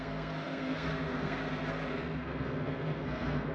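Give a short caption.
Monster truck engines running loud and revving, the engine note steady.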